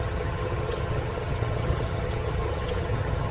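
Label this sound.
clock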